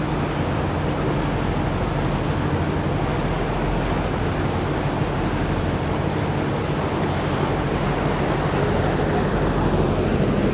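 Steady rush of wind and water with a low, even engine hum from a river tour boat under way.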